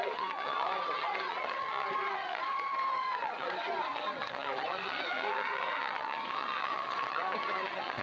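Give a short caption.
Crowd of many young players' voices chattering and shouting over one another on a football sideline.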